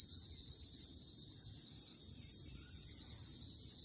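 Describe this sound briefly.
A chorus of crickets trilling: one steady high-pitched trill with a fast pulse.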